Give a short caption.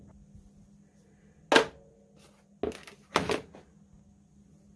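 Plastic keyless-go door handle and loose wires being handled on a wooden tabletop.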